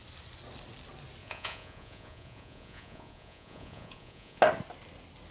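Pork quietly sizzling as it fries in a pan, with a spatula stirring it. About four and a half seconds in, one sharp knock as a glass blender jar is set down on a wooden cutting board.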